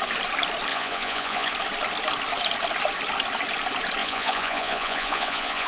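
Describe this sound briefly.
Waterfall: falling water making a steady, faint, hissing rush with very little low rumble.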